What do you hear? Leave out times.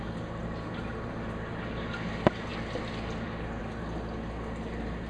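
Steady running-water sound with a low electrical hum from a saltwater reef aquarium's circulation equipment.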